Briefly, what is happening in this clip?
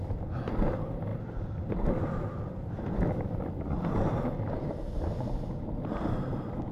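Longboard wheels rolling over tarmac at speed: a steady rumble with a constant hum, broken by irregular knocks from the road surface.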